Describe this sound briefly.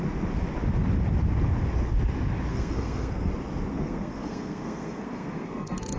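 Wind buffeting the microphone.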